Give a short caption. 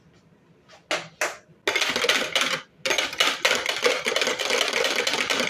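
Two bursts of rapid, dense clicking and rattling.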